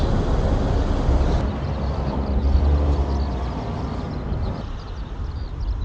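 Outdoor ambience: a low, uneven rumble of wind or distant traffic, with small birds chirping faintly and more and more often.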